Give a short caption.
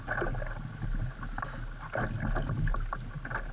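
Water sloshing and slapping against the hull of a Hobie Adventure Island sailing kayak under way, with frequent irregular knocks and splashes.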